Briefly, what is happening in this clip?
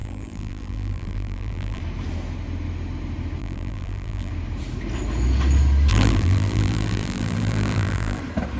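Acco side-loader garbage truck's diesel engine running as the truck pulls up to the kerb, with the engine note rising and falling and short hisses of air brakes.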